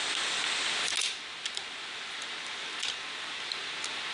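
Utility knife blade cutting at the plastic center piece of a car radio dash kit: a few sharp clicks and snaps of blade on plastic, the loudest a quick cluster about a second in, over a steady background hiss.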